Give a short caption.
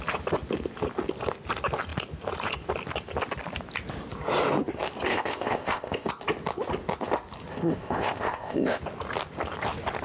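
Close-miked wet chewing and lip smacking from eating soy-marinated seafood with rice: a dense run of small clicks and squelches, with a spoon scraping now and then.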